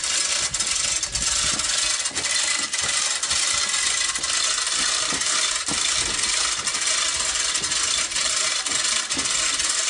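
Manual chain hoist (chain block) being hauled hand over hand: the hand chain runs through the hoist with rapid, irregular clicking and metallic rattling while it moves the suspended diesel engine.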